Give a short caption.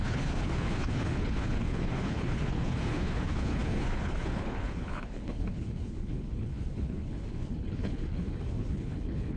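Wind rushing over a selfie-stick action camera's microphone during a tandem paraglider flight.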